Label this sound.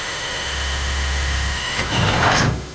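oil drum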